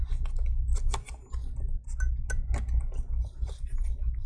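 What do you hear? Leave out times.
Irregular light clicks and taps as a MacBook Air A1466 motherboard and fingertips knock against the laptop's aluminium case while the board is slid and pressed into place.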